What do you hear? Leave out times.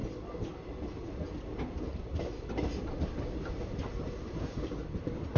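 Indian Railways sleeper coach rolling along the track, heard from its open doorway: a steady rumble of the wheels with irregular clicks and clacks as they cross rail joints and points.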